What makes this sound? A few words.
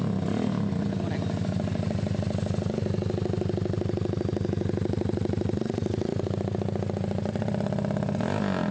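motorcycle engine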